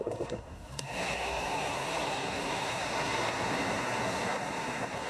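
Handheld electric heat gun switched on about a second in, its fan blowing steadily with a faint high whistle. It is heating the tint film to seal any lifting edges onto the taillight.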